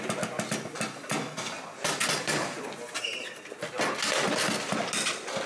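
Foosball play on a Bonzini table: a run of sharp clicks and knocks as the ball is tapped between the figures and the rods clack in the table, with a dense flurry of them about four to five seconds in.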